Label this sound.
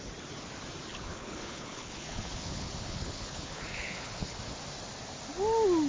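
waterfall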